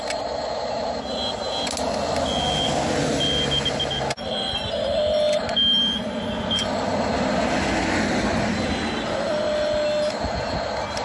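Electric motors of a Double E 1/16-scale 17-channel RC excavator whining in short stop-start spurts as the boom, arm and bucket move, with cars passing on a road behind.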